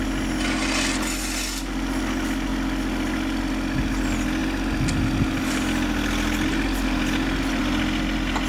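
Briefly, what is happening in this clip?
John Deere 1025R compact tractor's three-cylinder diesel engine running steadily while it powers the rear backhoe.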